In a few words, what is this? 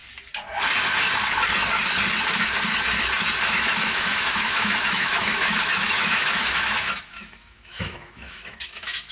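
broom machine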